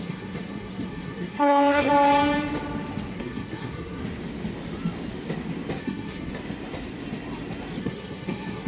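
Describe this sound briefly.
Express train coaches rolling past with a steady clickety-clack of wheels over rail joints, while the WAP4 electric locomotive at the head sounds its horn, honking for clearance.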